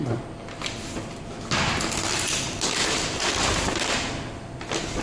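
Paper rustling and crackling as a printed instruction manual and a large folded glossy leaflet are handled and unfolded, loudest in the middle.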